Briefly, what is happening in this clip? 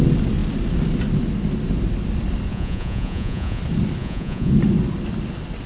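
Crickets chirping steadily in a fast, even pulse.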